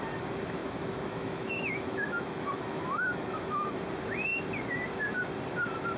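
Lineolated parakeet whistling a string of short notes, some gliding up and some down in pitch, ending in a run of falling notes.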